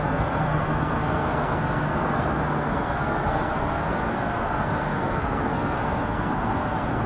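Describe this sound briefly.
Steady outdoor rumble of distant motor traffic, with a faint low engine hum that comes and goes.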